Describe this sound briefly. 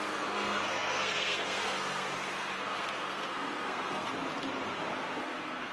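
Motor scooter passing close and riding away, its engine noise fading steadily.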